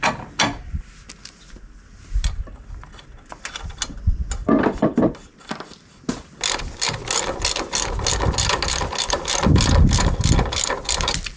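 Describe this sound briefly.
Ratchet wrench clicking on the axle bolt of a zero-turn mower's front caster wheel: a few scattered clicks and knocks.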